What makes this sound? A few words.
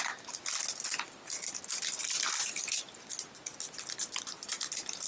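packaging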